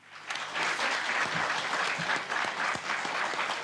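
Studio audience applauding, the clapping swelling up out of silence in the first half-second and then carrying on steadily.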